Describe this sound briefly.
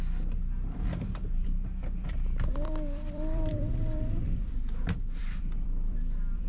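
A car engine running at low speed under load, a steady low drone with scattered knocks and clicks, while the car is manoeuvred on a steep slope.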